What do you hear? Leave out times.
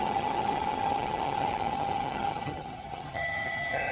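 Cabin noise of a Siemens C651 metro train running at speed: a steady rumble from wheels and rails, with a whine from its GTO-VVVF traction equipment that slowly falls in pitch.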